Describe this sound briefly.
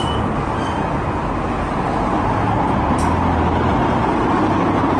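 Steady vehicle noise: a low rumble under a broad hiss that slowly grows louder, with a couple of faint ticks.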